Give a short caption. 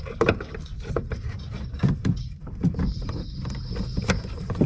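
Irregular clicks and light knocks of a screwdriver working against metal fittings and lines under a car.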